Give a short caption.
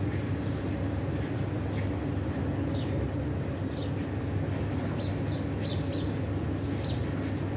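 A steady low mechanical hum, unchanging throughout, with faint short high-pitched ticks scattered over it.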